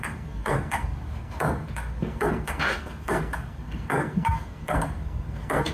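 Table tennis rally on a Butterfly Playground outdoor table: the plastic ball clicks off the bats and the tabletop in a quick, uneven run of sharp ticks, about three a second. A louder noisy burst comes near the end.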